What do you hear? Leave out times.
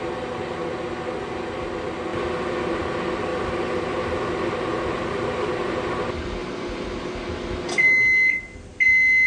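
Microwave oven running with a steady hum.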